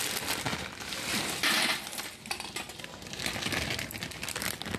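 Dry spaghetti clicking and crackling as strands are dropped and pushed into a pot of boiling water, over the bubbling of the water, with a louder crunchy burst about two seconds in.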